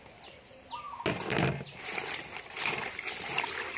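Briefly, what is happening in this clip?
Handling sounds as a heap of sesbania flowers is tipped from a plastic tray into a steel pot and pressed down by hand: soft rustling with scattered clicks and knocks of the tray and pot.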